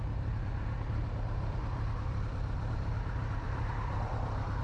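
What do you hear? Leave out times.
2001 Kawasaki ZRX1200R's carbureted inline-four engine idling steadily.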